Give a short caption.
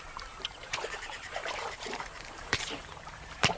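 Yacare caimans and fish splashing faintly in a shallow pool: scattered small splashes and sharp clicks of water.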